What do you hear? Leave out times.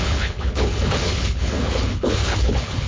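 Plastic packaging bag crinkling and rustling as it is handled around a pressure washer unit, with a few soft knocks.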